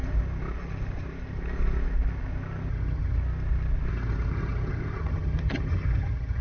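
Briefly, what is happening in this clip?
Honda CRF50 pit bike's small single-cylinder four-stroke engine running under hard riding, revving up and down through the gears, with wind buffeting the helmet-mounted microphone. Several sharp knocks cut through.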